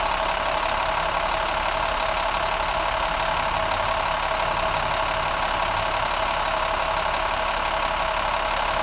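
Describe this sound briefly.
2012 International MaxxForce DT inline-six turbo diesel idling steadily in the truck's engine bay.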